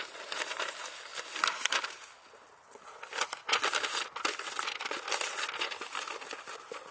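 Paper and cardboard rustling and crinkling as a letter sheet and a cardboard box with crumpled paper packing are handled. It comes in uneven bursts of sharp crackles, busiest in the middle.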